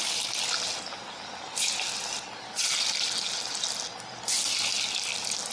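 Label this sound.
frying oil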